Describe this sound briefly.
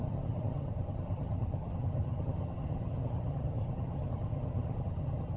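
Tecnam P2010's piston engine and propeller running steadily at low power while the plane taxis.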